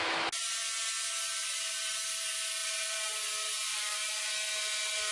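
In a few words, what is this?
jigsaw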